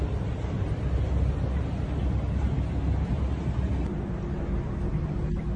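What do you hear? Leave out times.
Torrential rain and running floodwater with wind buffeting the microphone: a steady, loud rush, heaviest in the low end.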